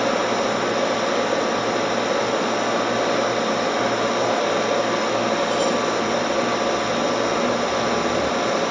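Steady hiss with a faint steady hum, unchanging throughout, and a faint short tick about five and a half seconds in.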